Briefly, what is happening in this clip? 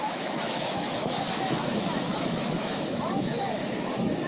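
Ocean surf breaking and washing up a sandy beach, a steady rush of water with wind on the microphone.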